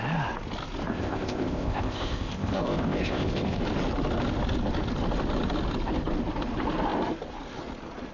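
Niner WFO e9 mountain bike riding fast down a rocky dirt singletrack: a steady rush of tyre and trail noise with constant rattling and knocking from the bike, easing off a little near the end.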